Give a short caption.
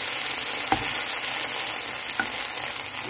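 Shrimp sizzling in hot oil in a nonstick frying pan, a steady sizzle that fades slowly. A few light clicks of metal tongs against the pan as the shrimp are lifted out.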